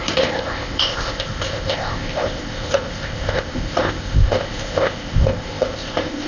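Metal spatula stirring dry white granules in a stainless steel pot, with light metal clinks against the pot about twice a second.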